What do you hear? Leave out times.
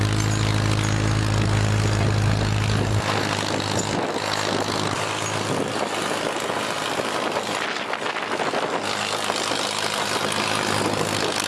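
Farm tractor engine running with a steady low note.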